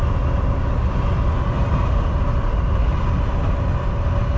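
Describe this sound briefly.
Semi truck driving at steady speed: a constant low engine drone and road rumble with a faint steady whine above it.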